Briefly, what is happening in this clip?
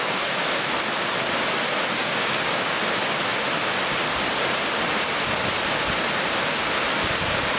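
Waterfall cascading over a rocky slope: a steady, dense rush of white water.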